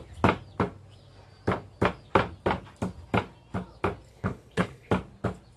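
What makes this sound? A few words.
vegetable stems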